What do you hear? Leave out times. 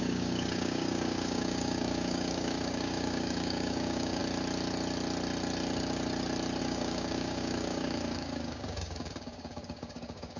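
Briggs & Stratton 6 HP Intek single-cylinder engine on a pressure washer, recoil pull-started with the choke on.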